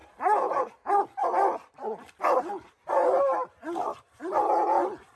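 Three coonhounds, a redbone and two black and tans, barking treed at the foot of a tree: the sign that a raccoon is up it. They give repeated barks, about two a second, with a couple of longer drawn-out bawls. One hound sounds hoarse.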